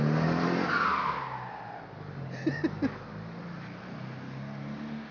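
VW 8-140 truck's turbocharged diesel engine revving, its turbo fitted with an intake comb (pente) that makes it whistle loudly. The whistle falls in pitch about half a second in as the revs drop, and again near the end.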